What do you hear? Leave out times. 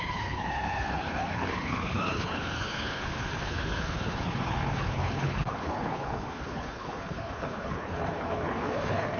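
UK police car siren on a wail, rising and falling slowly.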